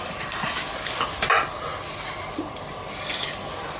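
A few light clicks and taps from utensils being handled on a wooden cutting board, the sharpest about one and a half seconds in, over quiet room tone.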